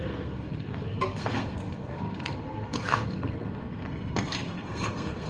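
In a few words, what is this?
stirring spoon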